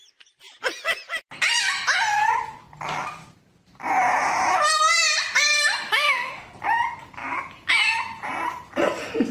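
A dog whining and yipping: a long run of short, high-pitched whimpers and yelps, each bending in pitch.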